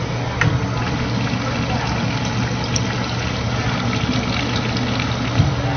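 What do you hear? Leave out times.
American Standard urinal flushing.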